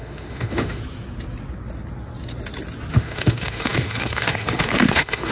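Papers and a large mailing envelope being handled and rummaged through: irregular rustling and crinkling that starts faint, turns busier about two and a half seconds in, and is loudest about four and a half seconds in.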